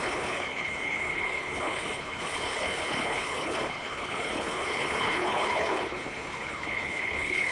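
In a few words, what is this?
wood lathe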